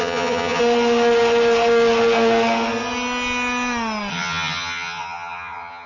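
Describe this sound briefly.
Electric palm sander running against the painted steel top of a washer cabinet, sanding off rust and loose paint. It runs at a steady pitch.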